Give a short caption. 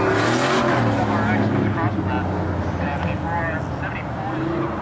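Fox-body Ford Mustang driven hard through tight turns, its engine revving up and falling back again and again, with tyres squealing in the corners.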